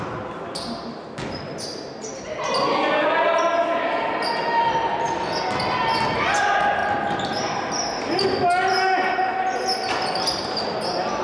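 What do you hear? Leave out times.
Basketball game sounds in a gym hall: a ball bouncing on the wooden floor, with players and spectators shouting and calling out.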